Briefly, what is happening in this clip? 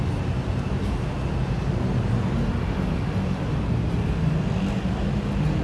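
Steady low rumble of city road traffic.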